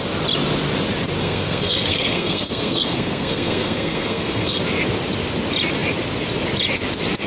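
Scattered short bird chirps over a steady low background rumble.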